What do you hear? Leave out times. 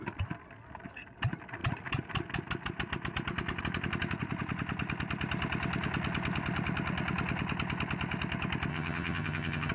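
Small single-cylinder Petter-type ('Peter') diesel engine starting.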